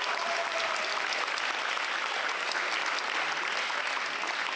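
Audience applauding, a dense wash of many hands clapping that starts to die down near the end.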